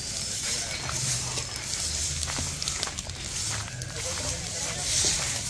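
Open bonfire of dry brush and household trash burning, with a steady hiss and small irregular crackles and pops.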